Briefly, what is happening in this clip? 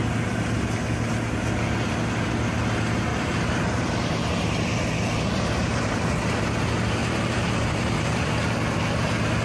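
John Deere 9860 STS combine running steadily while harvesting soybeans: a constant diesel engine hum under the wide noise of the threshing machinery.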